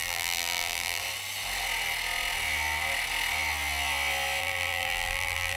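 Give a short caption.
Milwaukee M18 Fuel brushless cordless angle grinder with a cutoff wheel cutting through 1/8-inch-thick steel angle iron.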